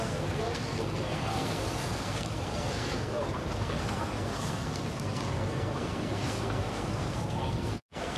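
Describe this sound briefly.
Steady low drone of powerboat engines on the water.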